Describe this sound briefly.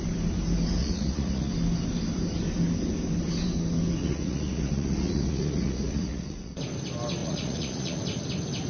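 Outdoor ambience.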